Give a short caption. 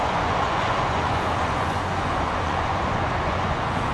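Steady rumble of heavy diesel machinery and motorway traffic as a Hitachi Zaxis 500LC excavator loads a dump truck.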